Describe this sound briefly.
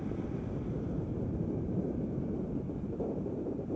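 Steady wind rush on the microphone of a GY6-engined Honda Ruckus scooter riding at speed, with its engine running underneath.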